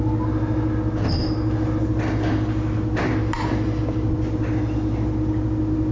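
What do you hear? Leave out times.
A steady low hum, with a few faint clicks of a spoon against a small glass bowl as thick glaze is spooned on.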